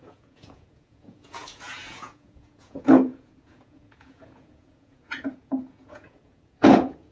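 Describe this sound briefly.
Hart plastic folding workbench being collapsed: scattered plastic clicks and knocks as its frame and metal legs fold.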